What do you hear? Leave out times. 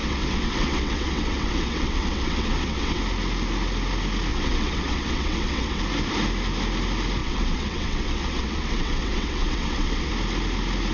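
Fairchild J44 turbojet running at a steady speed on a ground test stand, a loud, even rush of jet noise that neither spools up nor winds down.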